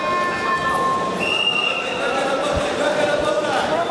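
Voices and calls echoing in a large sports hall, with a couple of dull thumps late on, typical of feet stepping on a wrestling mat.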